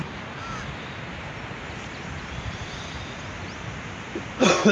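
Steady open-air hiss, then a loud, harsh call near the end, heard twice in quick succession.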